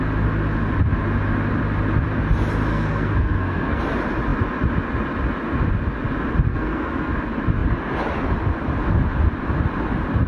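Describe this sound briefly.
Toyota Camry hybrid driving with steady road and tyre noise.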